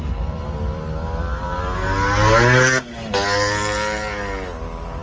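Vehicle engine revving up as it accelerates, with a brief dropout about three seconds in, then running steadily and easing off near the end.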